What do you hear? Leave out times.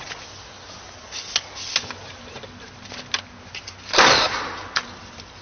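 Cordless framing nailer firing nails into roof framing lumber.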